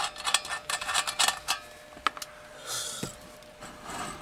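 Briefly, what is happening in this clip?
Metal filler cap on a Feuerhand 276 oil lantern's tin fuel tank being twisted and unscrewed by hand.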